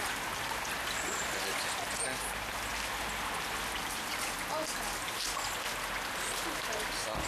Cieszyn street Wenecja
The ambience of Wenecja str. The sound of a small river Młynówka, city Cieszyn. In the background you can hear cars and a talking family.
October 2021.